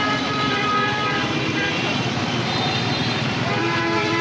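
Road traffic and vehicle engines running steadily on a waterlogged street. About a second before the end, a vehicle horn starts and holds a long blast.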